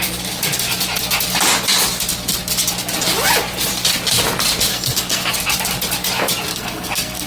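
Small dogs whimpering, with a few short whines, over the crinkle and rustle of a clear plastic zip bag being handled; the loudest moments are two sharp crackles about one and a half seconds in.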